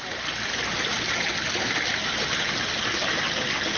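Water falling and splashing into a fish pond, a steady, unbroken rush.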